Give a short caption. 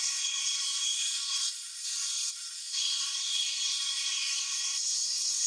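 End mill on a milling machine cutting a metal block.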